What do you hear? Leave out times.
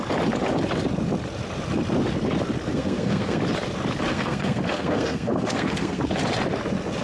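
Wind buffeting the microphone in gusts over the sound of a mountain bike rolling fast on a rocky gravel trail, with frequent sharp clicks and rattles from the tyres and bike on loose stones.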